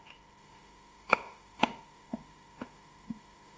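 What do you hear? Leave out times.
Husky chewing a rawhide-style bone.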